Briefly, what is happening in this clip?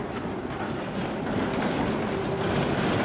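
A red and yellow electric city tram running along street rails, its wheels clacking and rumbling over the track.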